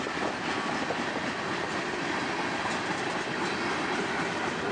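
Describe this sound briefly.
Freight cars of a passing Union Pacific freight train rolling by: a steady rumble of steel wheels on rail with rhythmic clicking over the rail joints.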